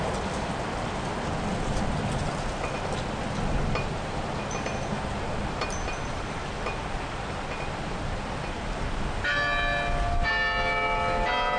Alte Str., Forbach, Deutschland - Black Forest village at midnight
Langenbrand, a small village in the northern black forest, recording time 1 minute before and after midnight, wind, metal, wood and glass sounds, church bells